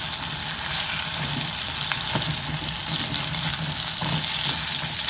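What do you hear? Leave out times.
Cornstarch-coated pork pieces deep-frying in hot oil in a stainless steel pot: a steady sizzling hiss. A few faint knocks come from the wooden spatula and chopsticks stirring the pieces.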